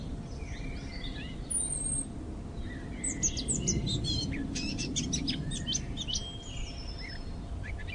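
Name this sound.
bird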